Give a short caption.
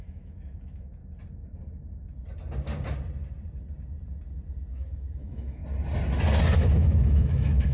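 Freight cars rolling past on the rails during a switching move.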